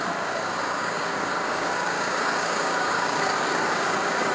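Riding lawn mower's small engine running steadily with the throttle set to the fast (rabbit) position, pulling a line of seated riders along the road.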